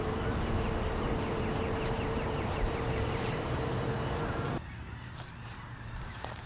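Outdoor ambience: a steady hum with faint repeated chirps, which cuts off abruptly about four and a half seconds in, leaving a quieter background with a few light clicks.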